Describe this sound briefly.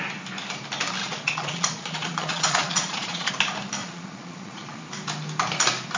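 Typing on a computer keyboard: a quick, irregular run of key clicks.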